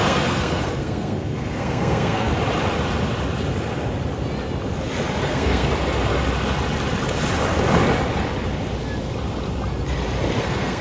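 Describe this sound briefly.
Ocean surf.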